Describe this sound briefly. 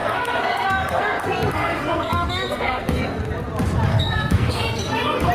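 Live basketball game in a gym: a basketball bouncing on the hardwood floor amid the shouting voices of players and spectators.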